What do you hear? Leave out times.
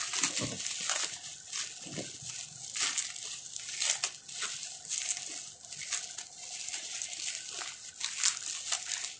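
Plastic bubble wrap crinkling and crackling as hands unwrap it, in dense, irregular crackles.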